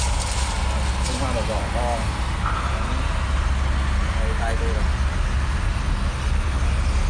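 A steady low rumble throughout, with a man's voice heard faintly and briefly a few times.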